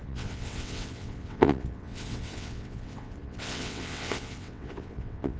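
Tissue paper rustling and crinkling in several spells as a cardboard shoe box is handled, with a sharp knock about one and a half seconds in.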